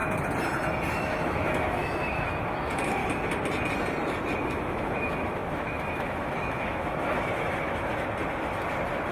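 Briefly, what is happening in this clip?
Freight train of covered hopper cars rolling slowly past, with the steady noise of steel wheels on the rails.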